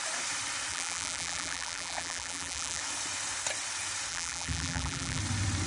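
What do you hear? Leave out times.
Marinated mutton and fried onions sizzling steadily in hot oil in a kadai.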